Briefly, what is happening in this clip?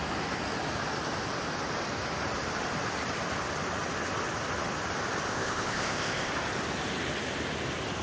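A small rocky creek cascading over rocks and through fallen logs, making a steady, even rush of water.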